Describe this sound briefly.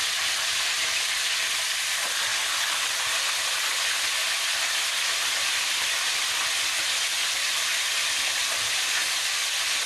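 Whole fish frying in hot oil in a pan, a steady sizzle.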